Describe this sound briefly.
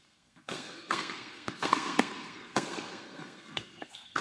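Tennis balls struck by racquets and bouncing on an indoor hard court, each hit echoing in the large hall.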